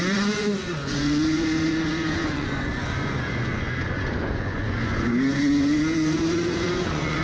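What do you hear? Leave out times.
Off-road motorcycle engine running under throttle on a gravel trail, heard from on the bike.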